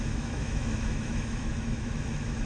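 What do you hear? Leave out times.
Steady rush of air around a glider's cockpit on final approach and landing, heavy in the low end.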